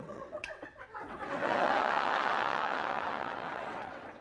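Studio audience laughing. The laughter swells quickly about one and a half seconds in and slowly dies away near the end.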